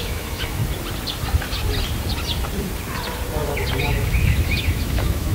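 Small birds chirping repeatedly in short calls, with a brief trill about four seconds in, over a steady low rumble of outdoor background noise.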